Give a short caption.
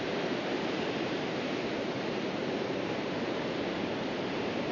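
Ocean surf breaking on a sandy beach: a steady, unbroken wash of wave noise.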